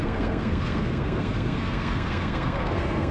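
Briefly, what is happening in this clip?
Motorcycle engine and road noise while riding at a steady speed, loud and unbroken.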